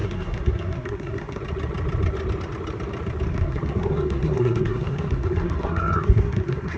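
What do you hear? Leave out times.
Boat's outboard motor idling steadily.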